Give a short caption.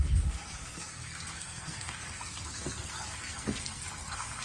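Water trickling and dripping steadily into a limestone spring.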